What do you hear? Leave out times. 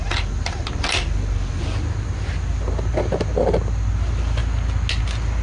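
Sharp metallic clicks from handling an air rifle.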